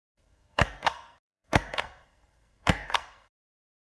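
Three pairs of sharp hits, each pair about a quarter of a second apart and each hit fading with a short ringing tail, coming about once a second.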